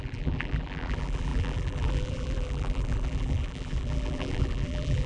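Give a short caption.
Wind buffeting the microphone as a Trek Fuel EX 8 full-suspension mountain bike descends a dirt flow trail at speed, with scattered clicks and rattles from the bike over the ground.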